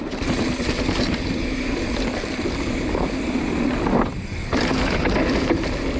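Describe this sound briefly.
Wind rushing over the action camera's microphone, with mountain-bike tyres rolling over dirt, during a downhill run.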